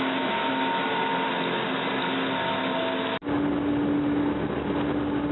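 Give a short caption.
Heavy diesel truck (a DAF tractor unit pulling a silo tanker) driving at speed, heard from a microphone on top of the tank, with wind and road noise. The engine tones shift and glide in pitch as it pulls through the gears.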